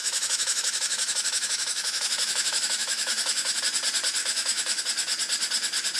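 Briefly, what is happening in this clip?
Home-built model stationary steam engine running on compressed air: a loud, steady hiss of exhaust air pulsing rapidly with each stroke. The owner calls it a lot of exhaust noise and judges the exhaust port too small.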